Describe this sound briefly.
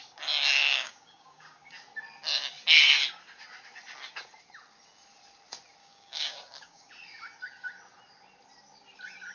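Kākā parrot calling, with loud calls in short bursts.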